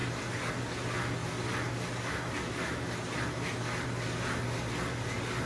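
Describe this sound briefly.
Electrolux LTM16 direct-drive top-load washing machine running, a steady low motor hum under a repeating swish as the basket turns the load.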